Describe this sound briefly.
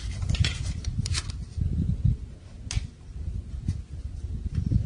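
Gloved hands and a small tool working piston rings into a two-stroke trimmer cylinder: scattered light clicks and scrapes of metal on metal over a low handling rumble.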